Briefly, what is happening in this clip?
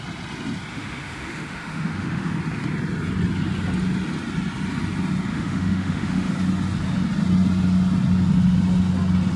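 Rice combine harvester's engine running steadily at a distance.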